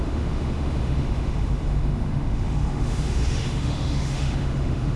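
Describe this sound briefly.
Steady low rumble of distant traffic.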